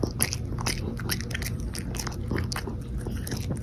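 A Pomeranian chewing something crunchy, heard close up: a quick, irregular run of small crunches and clicks from its teeth.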